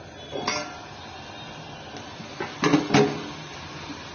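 Steel plate lid and a perforated metal spoon clinking against a kadai as the lid comes off and the cooked pumpkin is stirred: one sharp clank about half a second in, then a quick cluster of clinks about two and a half seconds in.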